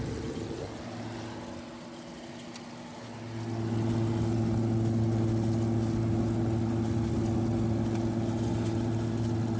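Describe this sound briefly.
GE window air conditioner running, heard from its outdoor side.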